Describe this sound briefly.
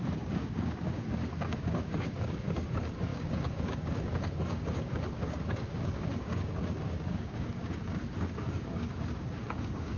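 Jaw rock crusher running under load, its jaws grinding and breaking rock in the crushing chamber. The result is a loud, steady, heavy mechanical rumble with a few faint sharp cracks of stone.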